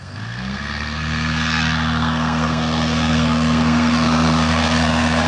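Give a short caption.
Continental A-65 four-cylinder air-cooled engine and propeller of a light airplane making a low pass overhead.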